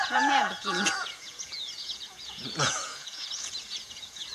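Chickens calling, with a rooster crowing in the first second, over constant short chirps of small birds.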